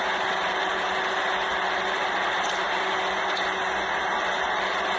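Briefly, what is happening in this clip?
Steady rushing noise with a faint low hum, unchanging throughout.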